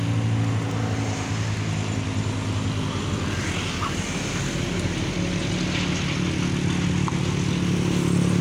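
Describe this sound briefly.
Old Mitsubishi Fuso diesel truck's engine labouring under load as it crawls up a steep grade, a steady low drone that is struggling for power.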